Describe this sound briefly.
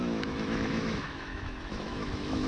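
Yamaha YZ250 two-stroke dirt bike engine running under way, its pitch rising and falling as the throttle opens and closes, with steady rushing noise, heard from a camera on the moving bike.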